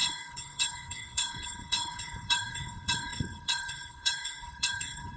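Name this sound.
crossing bell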